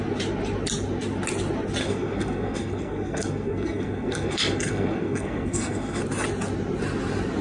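Close-up chewing of thick-crust pizza: irregular small crunches and wet mouth clicks over a steady low hum, with two louder clicks, one about half a second in and one near the middle.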